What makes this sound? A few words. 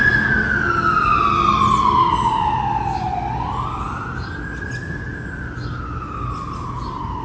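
siren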